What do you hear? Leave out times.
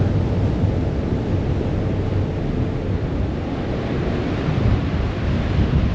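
Wind buffeting the microphone over the steady rush of water churned up by a moving ferry and its wake.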